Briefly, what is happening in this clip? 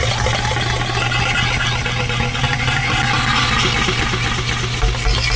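Aluminium foil being crinkled and rubbed against a microphone grille at close range: a continuous dense crackle that swells and eases as the fingers work the foil.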